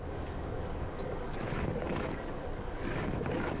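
Steady low rumble inside a semi truck's cab: the diesel engine running and the tyres on wet pavement as the truck rolls slowly along.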